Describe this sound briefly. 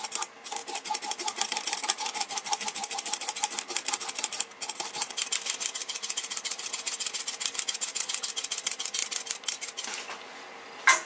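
Vegetable peeler shaving a burdock root into thin slivers over a cutting board.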